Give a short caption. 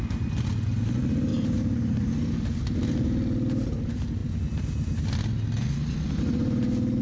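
Kawasaki KFX 700 quad's V-twin engine running under load through mud.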